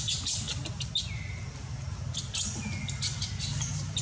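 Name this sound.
animal calls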